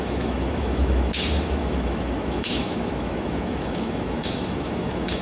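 Tripod leg locks being snapped shut: two sharp clicks about a second and a quarter apart, then two fainter clicks near the end.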